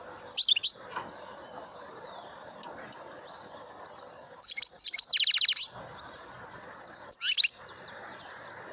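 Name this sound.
goldfinch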